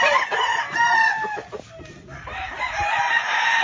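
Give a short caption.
Several game roosters crowing one after another and over each other, with some clucking between the crows.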